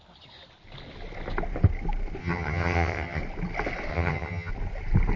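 A hooked small shark thrashing at the surface beside a boat's hull, with water splashing and knocking, over a low steady rumble; the sound swells about a second in.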